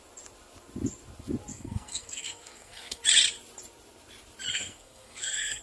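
Short, high-pitched bird calls, four of them, over an otherwise quiet background. Faint soft thuds in the first half are a long-handled tool packing soil around a wooden fence post.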